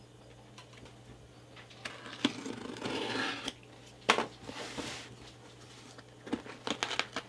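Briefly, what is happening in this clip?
A blade slicing and scraping along packing tape on a cardboard box, with scattered taps and clicks against the cardboard.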